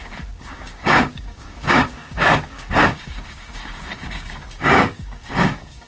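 Short, sharp puffs of breath blown at a freshly sanded wooden surface to clear the dust: four quick puffs, a pause, then two more.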